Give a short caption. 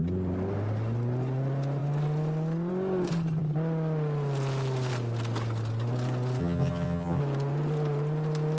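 1990 Honda Civic's 16-valve throttle-body fuel-injected four-cylinder engine heard from inside the cabin, pulling away and revving up through the gears. Its pitch climbs, drops at a shift, and climbs again several times.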